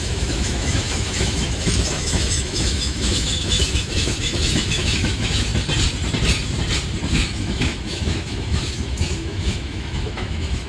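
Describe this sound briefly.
Freight train of four-axle open gondola wagons rolling steadily past. The wheels clatter over the rail joints above a constant low rumble and a high hissing squeal from wheel on rail.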